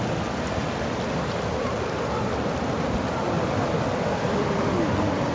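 Shallow river water rushing over and between flat rock shelves: a steady, even rush.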